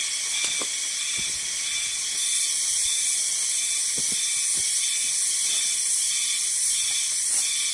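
Steady high-pitched drone of insects, with a few faint rustles and soft knocks as someone walks over and kneels on a nylon poncho spread on the grass.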